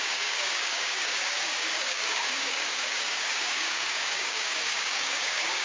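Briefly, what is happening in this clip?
Waterfall pouring down over rock: a steady, loud rush of falling water and spray, mostly high and hissy, with no change in level.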